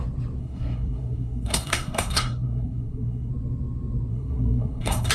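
42-inch Hampton Bay Landmark ceiling fan running with a low, steady hum. Over it come sharp clicks from the pull-chain switch being worked: four close together about one and a half seconds in, and two more near the end.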